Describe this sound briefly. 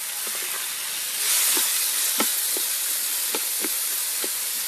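Sliced onions and tomatoes sizzling in oil in a metal wok, stirred with a wooden spatula that scrapes and taps against the pan many times.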